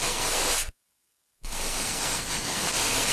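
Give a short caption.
Bristle scrub brush rubbed in long strokes.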